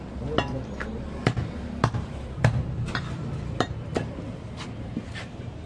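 A heavy curved butcher's blade chopping goat ribs on a wooden log chopping block: about ten sharp chops at an irregular pace of one or two a second.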